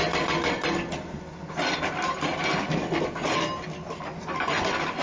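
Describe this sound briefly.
Hydraulic rock breaker on a Tata Hitachi excavator hammering rock with a rapid clatter of blows, in repeated bursts with short pauses, over the steady running of the excavator's engine.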